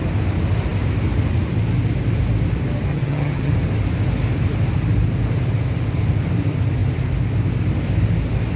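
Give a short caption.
Motor boat under way: a steady low engine drone with the churning of the propeller wake and wind buffeting the microphone.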